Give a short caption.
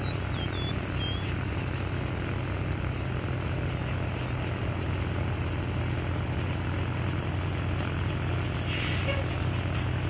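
Bombardier CRJ-900 regional jet's CF34 turbofans passing low overhead on approach.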